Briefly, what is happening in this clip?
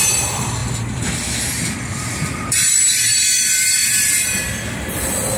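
Loaded flatcars of a Union Pacific freight train rolling past, steel wheels running on the rails, with high-pitched wheel squeal at times.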